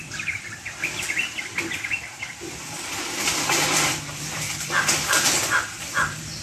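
Leaves and branches rustling and snapping as a wild Asian elephant feeds with its head buried in dense bushes. The crackling comes in bursts, loudest about three and a half and five seconds in.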